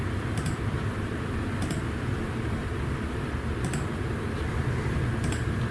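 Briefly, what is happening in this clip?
Computer mouse button clicking about a dozen times at irregular intervals, each a short sharp click, over a faint steady low hum.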